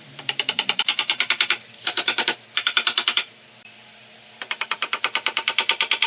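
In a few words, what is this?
mallet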